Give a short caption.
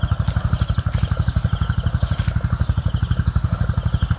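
Small birds chirping in short calls over a steady low rumble.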